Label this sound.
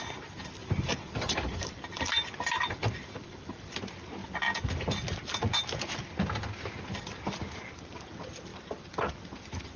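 slime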